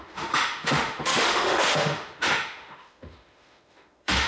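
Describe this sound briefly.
Kitchen clatter.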